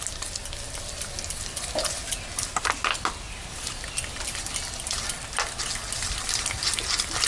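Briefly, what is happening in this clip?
A fork beating a thick mix of biscuit cream, butter and powdered sugar in a stainless steel bowl: soft scraping with quick clinks of the fork against the metal.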